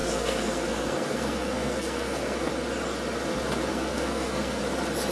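Steady roar of a commercial gas wok burner on high flame, with liquid boiling in the steel wok.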